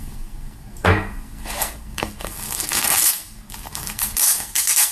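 Plastic shrink-wrap film being peeled and pulled off a vinyl record sleeve, crinkling and rustling. It starts suddenly about a second in and then comes in irregular bursts.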